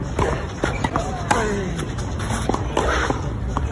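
Tennis rally on a clay court: a ball struck by rackets and bouncing, heard as a series of sharp knocks, the loudest about one and a half seconds in. A brief voice with falling pitch follows that loudest hit.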